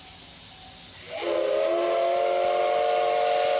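Steam whistle of the C11 325 steam locomotive, a single long blast of several tones at once that starts about a second in. Steam hiss runs underneath it.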